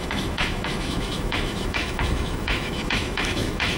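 Chalk tapping and scratching on a chalkboard as words are written: a faint string of short, irregular ticks, about three a second.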